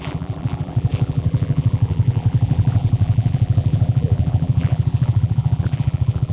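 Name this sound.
motorcycle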